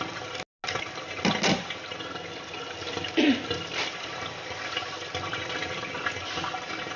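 Water running steadily from a garden hose and splashing. Two sharp knocks sound about one and a half seconds in.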